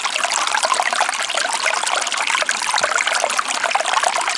Soundscapes > Nature
Murmel Stream Small Water
creek, river, stream, Water, waterstream